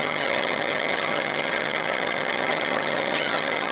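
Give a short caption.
Fishing boat's engine running steadily at low revs, a constant low hum over wash and wind noise.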